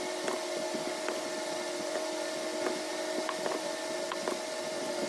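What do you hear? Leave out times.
A steady hum with a few faint constant tones, and a handful of light, irregular clicks as a hand injector pushes liquid plastisol into a clamped aluminium soft-plastic bait mould.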